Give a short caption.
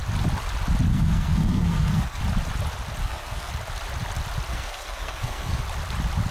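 Steady rushing noise of running water, with gusts of wind buffeting the microphone.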